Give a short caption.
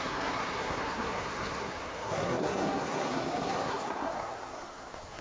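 Sea waves surging onto a rocky beach.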